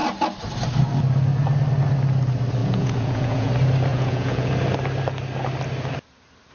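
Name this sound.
motor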